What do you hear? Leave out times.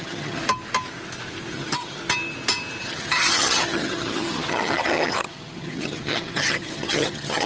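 Bricklaying with a steel trowel: mortar scraped and spread, and many sharp taps and clinks as concrete blocks are knocked down into place. A steady low hum runs underneath.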